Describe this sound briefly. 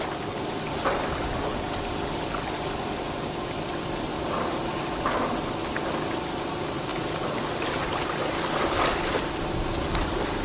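Tugboat's diesel engines running with a steady drone over churning, rushing water from its propeller wash as it pushes against a container ship's hull, with a few scattered knocks.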